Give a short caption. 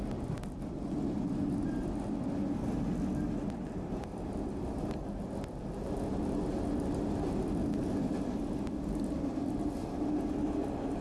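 CTA Blue Line 2600-series rapid-transit car running at speed, heard from inside the car: a steady rumble of wheels on rail with a low hum, swelling now and then.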